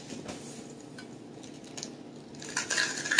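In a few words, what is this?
hash browns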